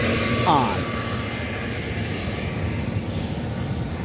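Corded electric leaf blower starting up, its whine rising as the motor spins up, then running steadily with a loud rush of air.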